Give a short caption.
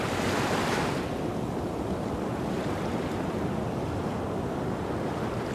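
Small waves washing onto a sandy beach: a steady hiss that swells and fades with each wash, several times at uneven intervals.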